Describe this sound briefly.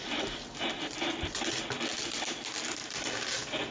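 Rustling and crinkling of a thin printed wrapping sleeve as a small radio is unwrapped by hand.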